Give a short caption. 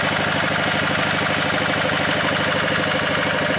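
Engine of an irrigation water pump running steadily.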